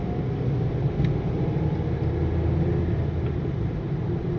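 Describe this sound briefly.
A car's engine and road noise while driving: a steady low rumble.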